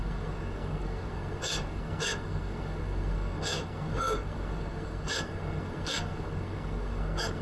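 A person's short, sharp sniffs and catching breaths, about seven of them, mostly in pairs, as a sneeze builds up.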